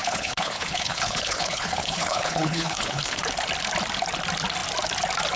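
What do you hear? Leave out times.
A forest stream rushing and splashing steadily over rocks and small cascades.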